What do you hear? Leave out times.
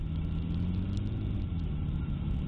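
Weight-shift trike's pusher engine and propeller running throttled back on final approach, with wind rushing over the wing-mounted camera.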